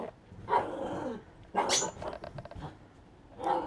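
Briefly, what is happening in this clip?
Small poodle growling and barking in play over a rubber toy, with several high, wavering squeals.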